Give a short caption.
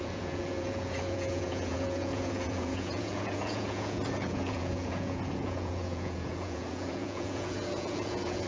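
Model excavator's electric motors running with a steady hum whose pitch steps up and down as the boom and bucket move, while the bucket digs into soil with scattered clicks and rattles of dirt and small stones.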